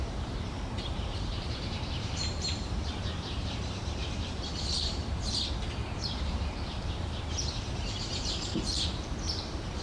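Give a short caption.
Small birds chirping in quick, short high notes throughout, over a steady low rumble.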